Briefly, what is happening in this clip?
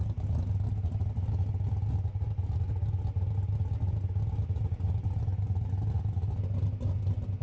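A car engine idling steadily, a loud, even low rumble.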